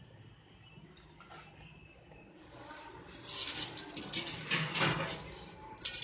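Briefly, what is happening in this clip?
Metal spoon clinking and scraping against a steel pot of boiling milk, as vermicelli is stirred in.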